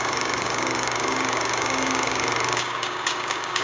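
Old-film audio noise: a steady hiss with a low hum, joined by a few crackles and pops in the last second or so as the film burns out.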